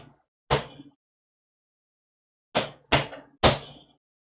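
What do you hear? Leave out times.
Clogging footwork: shoes striking a concrete floor in rock steps and double toe steps. There are seven sharp strikes.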